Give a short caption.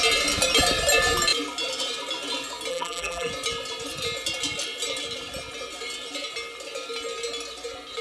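Many sheep bells clanking and ringing together as a large flock of sheep moves past close by, with low thumps and rumble underneath.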